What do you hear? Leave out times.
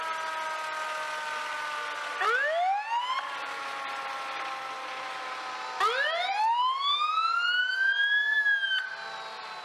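Parade fire trucks passing with engines running.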